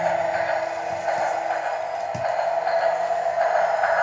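Battery-powered Bump 'n' Go toy train driving across a tile floor: a steady whir from its motor and drive wheels, with a faint knock about two and a half seconds in.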